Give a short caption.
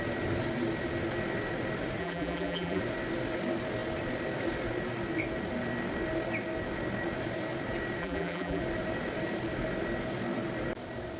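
Electric floor screening machine running steadily as it is pushed over a hardwood floor, abrading the old finish: a constant motor hum with a high whine on top.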